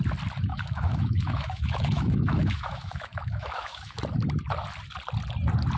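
Footsteps wading and splashing through shallow water, with wind rumbling on the microphone; the splashing is loudest about one and a half to two and a half seconds in.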